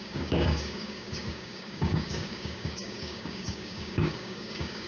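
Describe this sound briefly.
Irregular knocks of a baking mold bumping on a wooden table as hands press dough into it and work its edge, about six knocks.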